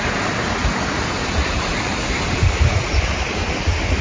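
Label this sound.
background noise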